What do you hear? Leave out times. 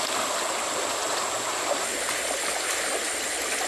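Water running and trickling steadily, with louder bouts of splashing and sloshing as clothes are washed by hand.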